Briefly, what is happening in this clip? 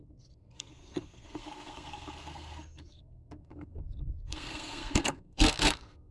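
Cordless drill with a socket on an extension running air-box nuts down onto a small engine in short runs.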